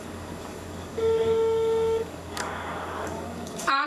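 Telephone ringback tone from a mobile phone held to the ear: one steady beep lasting about a second, starting about a second in, the sign that the called phone is ringing and not yet answered.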